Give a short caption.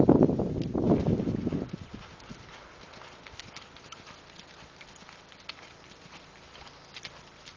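A horse walks with hoofbeats on dirt.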